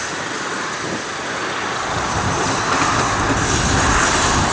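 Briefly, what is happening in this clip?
Tram running on street rails.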